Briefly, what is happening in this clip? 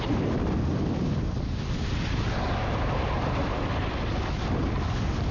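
Loud, steady wind buffeting the microphone: a dense rushing rumble, heaviest in the low end.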